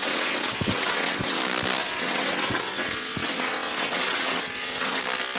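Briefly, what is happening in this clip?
Large dual resonant solid state Tesla coil (DRSSTC) firing long spark discharges: a loud, steady electrical buzz with a crackling hiss.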